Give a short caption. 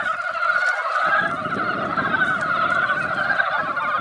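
Breeding chorus of many Korean brown frogs calling together in a pond, a dense, steady clamour of overlapping croaking calls with no break.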